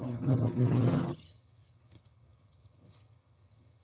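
A flying insect buzzing close to the microphone for about a second and a half, its pitch wavering as it passes, then cutting off.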